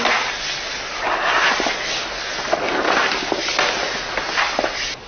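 A large sheet of paper being rolled and smoothed by hand against a glass panel: rustling and crinkling that swells and fades, with several sharp crackles, the loudest a little after halfway.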